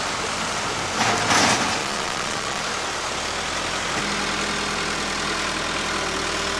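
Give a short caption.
Case 580 backhoe loader's diesel engine running steadily.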